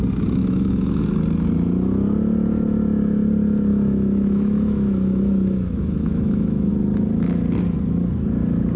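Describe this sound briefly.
ATV engine running on the trail.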